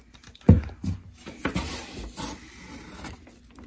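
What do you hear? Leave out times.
Corded electric staple gun firing staples one at a time to fasten glued wooden corner blocks into the corners of a wooden strainer frame.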